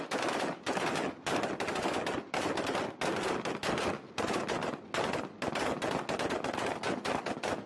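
Several carbines firing rapid, overlapping shots, so that the gunfire runs almost without a break.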